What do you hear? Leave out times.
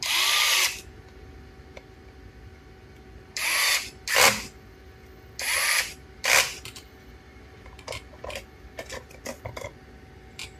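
Small electric screwdriver whirring in five short bursts, its pitch swelling and dropping, as it backs out the small screws on an RC car's plastic gearbox housing. Light plastic clicks follow as the loosened parts are handled.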